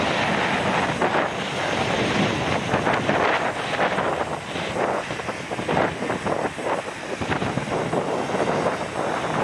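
Jet engines of a Boeing 747 freighter running as the aircraft rolls along the airfield: a steady rushing noise. Gusty wind buffets the microphone over it, making the level waver.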